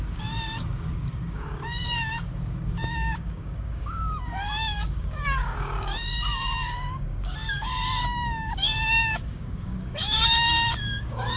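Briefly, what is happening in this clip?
Several hungry stray kittens meowing over and over at a person's feet, begging for food, their high calls following one another almost without a break. A steady low rumble lies beneath.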